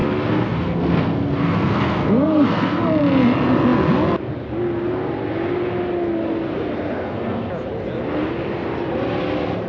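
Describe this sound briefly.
Off-road race car engines revving up and down again and again as the vehicles run the course.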